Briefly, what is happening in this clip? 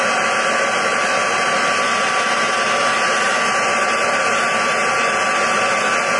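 A handheld craft heat gun (embossing heat tool) running steadily, its fan blowing hot air with a thin steady whine over it, as it heats a shrink-plastic embellishment.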